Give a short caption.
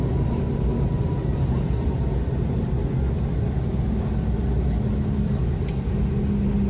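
Cabin noise of an Embraer E190 taxiing.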